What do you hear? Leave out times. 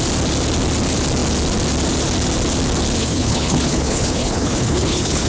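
Kart engine running flat out under way, close to the microphone, loud and overloaded without a break.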